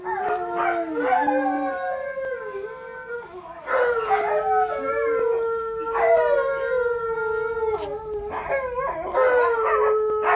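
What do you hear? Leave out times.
Dogs howling, among them an Alaskan malamute: long, drawn-out howls that rise and fall in pitch, at times two voices overlapping.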